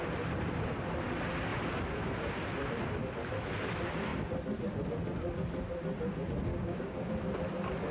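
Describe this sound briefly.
Rushing whitewater of a river rapid, with wind and rumble on the camcorder microphone as the canoe runs it.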